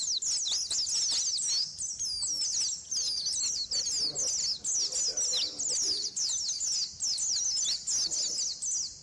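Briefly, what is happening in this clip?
A flock of white-eyes (pleci) chattering nonstop, many rapid high-pitched chirps overlapping into one busy chorus: the noisy colony call used as a lure for wild white-eyes.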